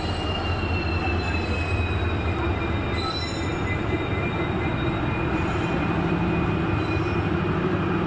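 An Indian passenger train rolls slowly into the platform behind a diesel locomotive. There is a steady low rumble, and over it a thin, high metallic squeal that slowly falls in pitch as the train slows.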